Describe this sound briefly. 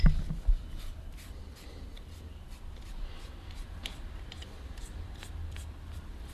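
Handling sounds of a metal rotary egg beater.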